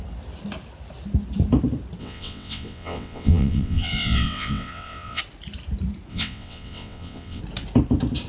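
A Siamese-mix mother cat gives one drawn-out meow, dipping slightly in pitch, about three and a half seconds in: a protest at her kitten trying to nurse, as she refuses to let it suckle. Soft thumps and rustling come and go as the cats scuffle.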